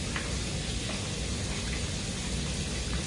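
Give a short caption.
Tap water running steadily into a sink, an even rushing hiss.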